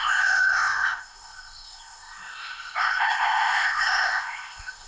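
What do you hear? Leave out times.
Roosters crowing.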